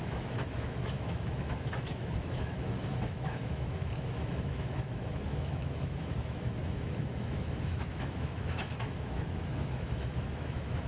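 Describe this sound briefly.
Tram running along its track, heard from inside the car: a steady low rumble of wheels and running gear, with short clicks here and there as the wheels pass over rail joints.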